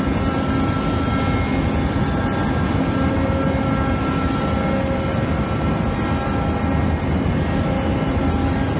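Steady machinery drone from a moored bulk carrier and its pier-side unloading equipment: an even low rumble with several steady whining tones on top, unchanging throughout.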